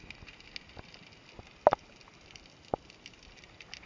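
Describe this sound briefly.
Muffled underwater sound picked up through a camera's waterproof housing during a scuba dive: a faint steady hiss with scattered sharp clicks and knocks.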